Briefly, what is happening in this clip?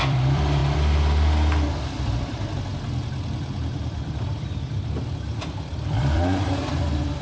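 Engine of a vintage van running as it drives along, with a few sharp clicks.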